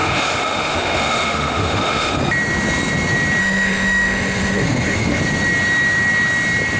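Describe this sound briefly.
F-35B's F135 jet engine and lift fan running in hover.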